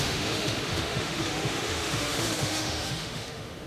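Mercedes police vans driving past: a steady rush of engine and tyre noise that fades away about three seconds in.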